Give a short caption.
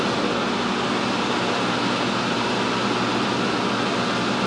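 Steady, unchanging fan noise, an even whoosh with a low hum underneath.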